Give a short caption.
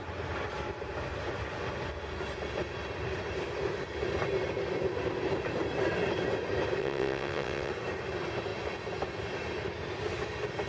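Freight cars of a sulfur train rolling past, a steady noise of steel wheels running on the rails.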